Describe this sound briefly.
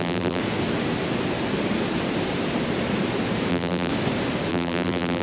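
The Radovna river rushing steadily through the gorge: an even, unbroken sound of fast-flowing water.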